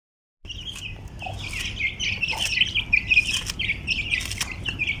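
A brood of chicks peeping continuously as they feed, starting about a second in, with a few sharp clicks mixed in.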